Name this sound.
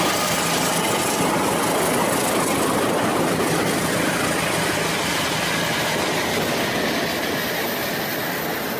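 toy train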